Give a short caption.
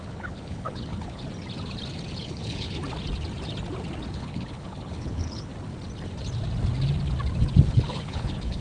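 Lakeside outdoor ambience.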